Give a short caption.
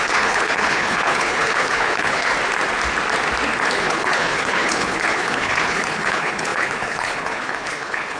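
Audience applauding steadily, many hands clapping at once.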